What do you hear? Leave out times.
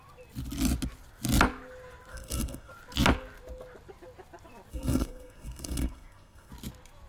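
Knife chopping on a wooden board.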